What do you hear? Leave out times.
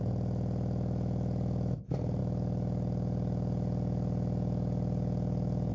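Sundown Audio SDDN-12, a 3,500 W RMS 12-inch subwoofer, playing a 20 Hz test tone at long cone excursion: a steady, loud, low buzzing drone with many overtones.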